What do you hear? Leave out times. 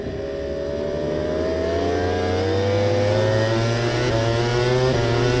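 KTM RC16 MotoGP bike's V4 racing engine at high revs, its pitch rising as it accelerates and dropping as it slows for corners, several times over.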